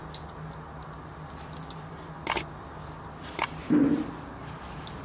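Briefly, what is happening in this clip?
Kitchen utensils and dishes being handled: scattered light clicks and knocks.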